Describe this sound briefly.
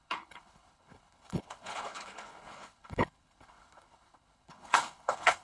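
The metal case of a Yihua 853A pre-heater being taken apart by hand. A few small clicks come first.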